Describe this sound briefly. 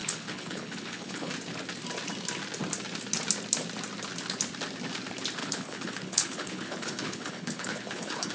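Water from a ceiling leak dripping and pattering irregularly onto wet carpet and fallen ceiling-tile debris, the sign of an active leak.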